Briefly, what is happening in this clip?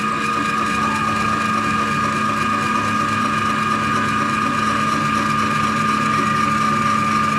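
Electric lever-press citrus juicer's motor running steadily as a fruit half is pressed onto the spinning reamer, a hum with a steady whine.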